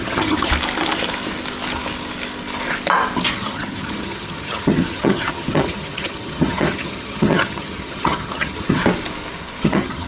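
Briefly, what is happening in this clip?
A silicone spatula stirring and scraping a thick, sizzling milk-and-curd mixture in a hot nonstick wok as milk is poured in. A steady sizzle runs underneath.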